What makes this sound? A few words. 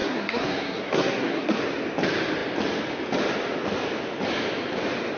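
footsteps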